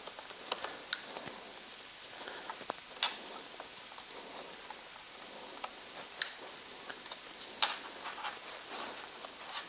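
Motorcycle ignition wires and their plastic connectors being pressed into a clip track by hand: irregular sharp plastic clicks and ticks over faint rustling of the wiring.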